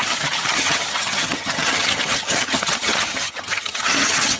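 Crumpled packing paper rustling and crinkling as a hand rummages through it, a continuous run of small crackles.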